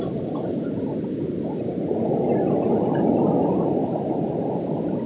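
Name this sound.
surf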